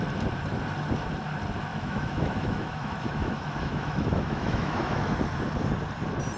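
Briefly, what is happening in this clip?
Steady wind rush over the microphone of a camera mounted on a road bicycle ridden at about 22 mph, with road noise underneath.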